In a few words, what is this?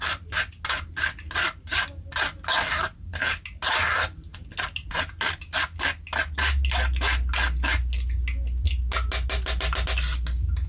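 sieve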